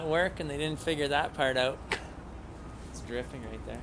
Downtown, Calgary, AB, Canada - Fix the gutters
This is my Village
Tomas Jonsson